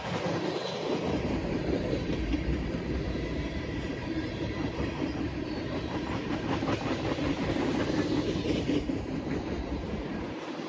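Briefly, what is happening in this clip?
Freight train tank cars rolling past close by, steel wheels clacking over rail joints over a steady heavy rumble and rattle.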